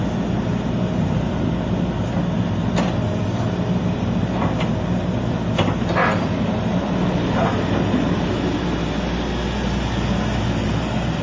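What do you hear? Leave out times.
Hitachi ZX140W-5B wheeled excavator's diesel engine running steadily while the boom, arm and bucket are worked and the upper structure swings. A few short clanks come through.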